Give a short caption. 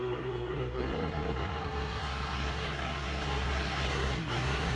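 ATV engine running hard with the throttle worked on and off.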